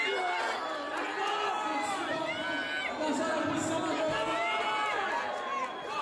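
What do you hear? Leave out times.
Crowd of spectators shouting and cheering during an arm-wrestling match, many voices yelling over each other at once.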